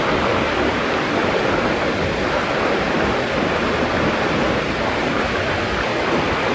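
Running stream: a steady, even rush of water with no breaks.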